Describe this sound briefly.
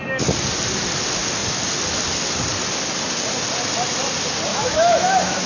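Thick slurry gushing from a submersible slurry pump's discharge hose into a pit.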